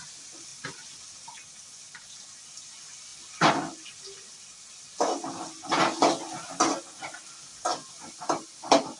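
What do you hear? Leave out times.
Chopped onions sizzling as they hit hot oil in an aluminium kadai, a steady hiss that slowly fades.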